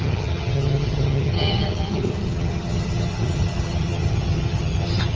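Steady low rumbling hum with a faint steady tone above it. Near the end come a couple of light clicks as the plastic lid of a spice jar is handled.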